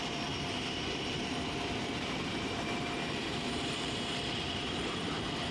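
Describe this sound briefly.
The twin TF34 turbofan engines of an A-10 Thunderbolt II jet in flight: a steady jet rush with a high whine.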